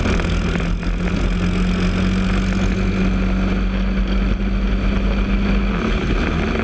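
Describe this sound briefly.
Briggs & Stratton LO206 single-cylinder four-stroke kart engine racing at full throttle. It winds up in pitch on the straights and drops back when lifting for the corners, several times over.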